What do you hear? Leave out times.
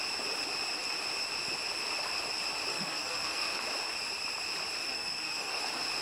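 Shallow forest stream flowing over stones, a steady rushing of water, with a steady high-pitched whine held above it.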